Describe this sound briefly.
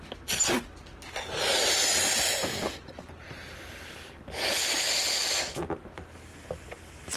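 A rubber balloon being blown up by mouth.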